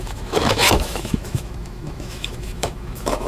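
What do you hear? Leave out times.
Trading cards and their foil pack wrapper being handled: a few short rustles and slides as the cards are worked through by hand, with quiet gaps between.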